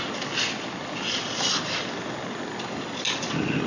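Scissors cutting a curved shape out of a sheet of paper: a few faint, short snips, then a sharper click near the end.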